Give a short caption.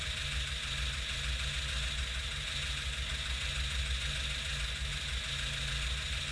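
1992 VAZ 21053's 1500cc four-cylinder engine, fed by a 2105-20 carburettor, idling steadily.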